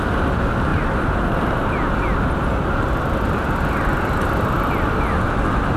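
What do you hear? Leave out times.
Steady city street ambience: an even background of traffic and passing people, with brief faint high chirps scattered through.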